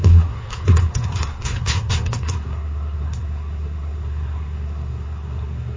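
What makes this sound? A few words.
computer mouse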